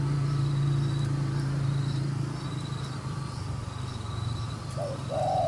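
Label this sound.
dove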